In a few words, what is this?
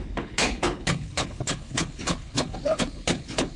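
hammer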